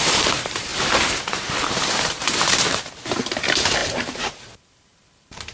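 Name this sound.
vegetation rustling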